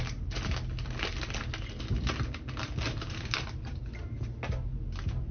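Packaging crinkling in quick, irregular crackles as a pair of earrings is unwrapped by hand.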